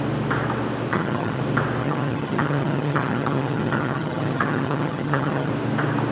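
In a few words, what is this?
table tennis ball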